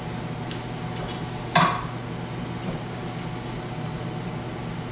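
A steady low hum, broken once about two seconds in by a single sharp clink of metal kitchen tongs as carrots are lifted from a plate into a sauté pan.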